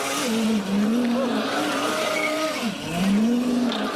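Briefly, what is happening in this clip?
Solar-powered electric go-kart driving and drifting on asphalt: a pitched whine that keeps wavering up and down, dipping and climbing again as the kart slows and speeds up, with tyre squeal over the scrub of the small wheels.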